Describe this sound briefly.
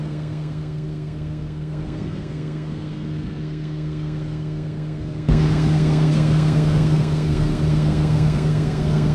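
Motorboat engine running at a steady speed, a loud even hum over the rush of wind and water.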